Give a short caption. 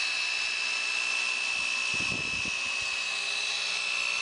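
Power drill spinning a foam polishing pad against a plastic headlight lens, buffing it with polishing compound.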